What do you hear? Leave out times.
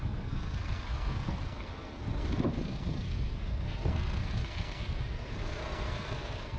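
A road vehicle driving.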